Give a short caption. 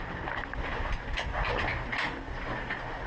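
Footsteps and rustling gear as a player moves around a derelict building's room, with scattered sharp clicks and knocks.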